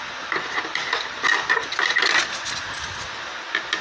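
Plastic battery-compartment cover of a portable CD/cassette player being handled and fitted back onto the case: a series of light clicks and clatters, busiest between about one and a half and two and a half seconds in.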